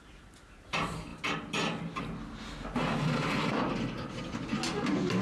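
Light metallic clicks and rattles of lead jig heads being hung on a toaster oven's wire rack and the rack being handled. They start about a second in, with a sharper click about three and a half seconds in.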